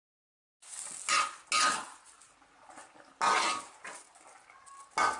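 A spatula clanking and scraping against a wok while stir-frying noodles: five short, unevenly spaced clanks, each with a brief ring.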